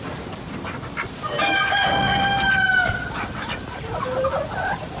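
A faint rooster crow: one long call of about a second and a half, dipping at its end, then a few softer calls.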